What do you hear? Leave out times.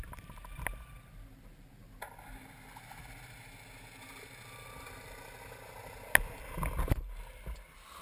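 Underwater sound of a freediver moving.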